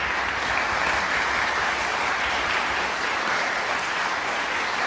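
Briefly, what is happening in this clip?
Concert-hall audience applauding, a steady, unbroken clapping.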